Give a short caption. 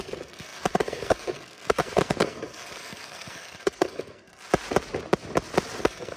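Fireworks display: a dense, continuous crackle of many small pops, rain-like in texture, with louder shell bursts standing out throughout.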